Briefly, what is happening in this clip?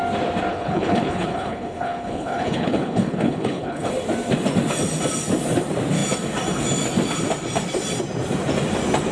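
A JR Kyushu 817 series electric train passing close, its wheels clattering rhythmically over rail joints and points.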